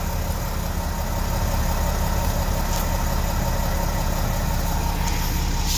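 Mercedes-Benz Sprinter van's engine idling steadily, heard from inside the cab as a low, even hum.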